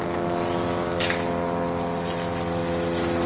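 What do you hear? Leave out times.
Toyota Land Cruiser 80-series 4WD engine idling steadily at one even pitch while it reverses a loaded trailer, growing slowly louder as it comes closer.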